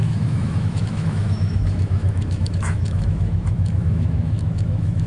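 A vehicle engine idling: a steady low rumble with a constant hum, and a few faint clicks over it.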